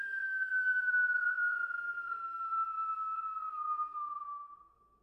Sound effects > Natural elements and explosions
FRWKRec-Blue Snowball Microphone, CU Skyrockets Whistling, Reverberant Nicholas Judy TDC
Skyrockets whistling with reverb.